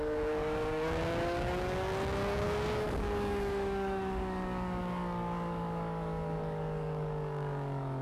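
Yamaha MT-09's three-cylinder engine through an SC Project exhaust at road speed. Its note rises under throttle for about three seconds, then drops as the throttle closes and falls steadily while the bike slows on engine braking. Wind rushes over the microphone.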